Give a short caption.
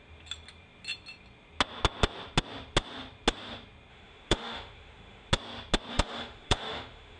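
About a dozen sharp metal taps and clinks from steel automatic-transmission clutch drum parts being worked on at a bench.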